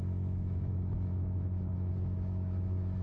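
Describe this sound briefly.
Yamaha XSR155's single-cylinder 155 cc four-stroke engine running at a steady engine speed through a homemade full-system exhaust while cruising.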